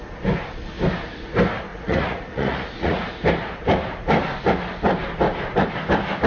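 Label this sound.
steam locomotive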